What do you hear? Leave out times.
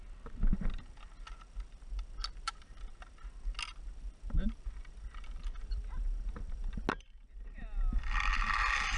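Zipline trolley pulleys running along a steel cable. A fainter whine early on and a few sharp knocks come first.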